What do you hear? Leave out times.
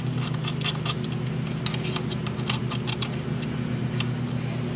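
Light metal clinks and taps, scattered irregularly, as a hex key and a small metal bracket are handled and a bolt is turned in, over a steady low hum.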